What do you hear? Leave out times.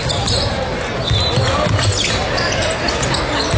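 A basketball being dribbled on a hardwood gym floor during play: repeated bounces throughout, amid shouting and chatter from players and spectators echoing in a large gym.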